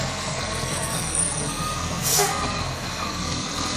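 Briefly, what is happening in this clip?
Iveco side-loader garbage truck's diesel engine running steadily as it manoeuvres and moves off, with about eight short, sharp hisses spread through, from its air brakes.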